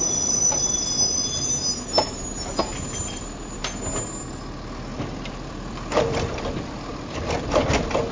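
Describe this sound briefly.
Garbage truck pulling up and idling.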